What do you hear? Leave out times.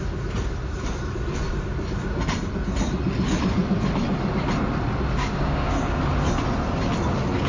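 Alsthom diesel-electric locomotive passing, its engine running with a steady low hum while its wheels clack over rail joints and points.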